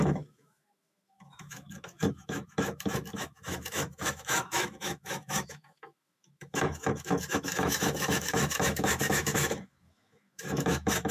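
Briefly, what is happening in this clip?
A thin metal scraper rasping thick, flaking rust crust off a steel cleaver blade in quick, rough strokes, in several stretches that stop and start abruptly.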